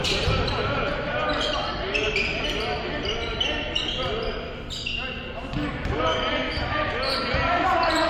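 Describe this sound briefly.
Basketball being dribbled on a hardwood gym floor, with players' and spectators' shouts echoing around a large hall.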